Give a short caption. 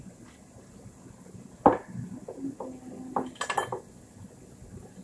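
Cookware and utensils being handled: a few light clicks.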